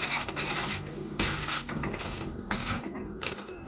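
A steel ladle stirring thickened soup in a stainless steel pot, scraping and clinking against the metal in a run of short, uneven strokes.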